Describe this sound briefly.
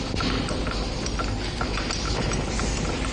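Light, irregular metallic clicks and taps of a bearing puller being fitted by hand around the rotor-shaft bearing of a Tesla Model S rear drive motor.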